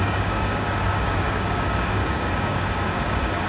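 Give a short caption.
Hot air rework station blowing steadily at a board-mounted power IC to reflow or remove it.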